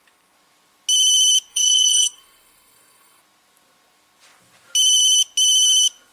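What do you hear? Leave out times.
Telephone ringing in a double-ring pattern.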